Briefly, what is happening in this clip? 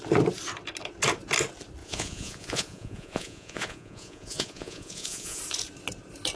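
Workshop handling noises from hand tools and metal parts: scattered sharp clicks and knocks.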